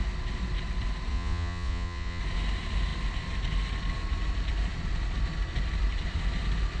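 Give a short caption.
Go-kart engine running continuously.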